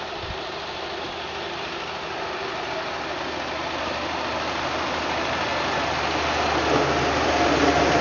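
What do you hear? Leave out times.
Herzog rail defect detector truck running on the rails, its engine and wheels growing steadily louder as it approaches and passes.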